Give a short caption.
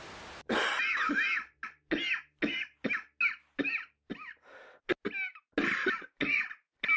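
A person's coughing fit over a dark screen.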